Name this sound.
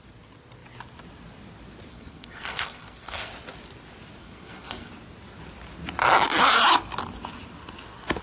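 zipper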